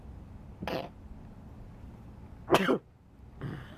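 A person coughing and clearing their throat in three short bursts: one about a second in, a louder one near three seconds, and a weaker one near the end. A steady low rumble runs under them.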